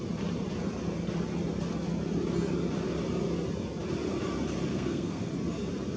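A steady low engine drone that holds level throughout, with a sharp click at the very start and another just before the end.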